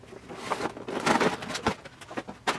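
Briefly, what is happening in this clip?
Cardboard window box and clear plastic packaging of a 10-inch Funko Pop vinyl figure being handled as the figure is slid out.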